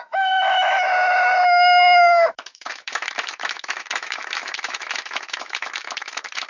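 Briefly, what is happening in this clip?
A short ringing hit.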